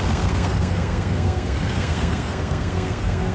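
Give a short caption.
Hanse 455 sailing yacht's inboard engine running steadily at low speed as the boat motors upriver: a constant low hum under a rush of wind and water.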